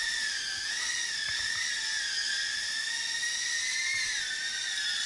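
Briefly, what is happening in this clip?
Floureon FX10 micro quadcopter's motors and propellers whining steadily in flight, the pitch wavering up and down as the throttle is worked.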